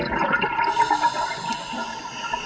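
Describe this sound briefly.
Scuba diver breathing through a regulator underwater. Short hissing inhales alternate with long bubbling exhales, about five breaths.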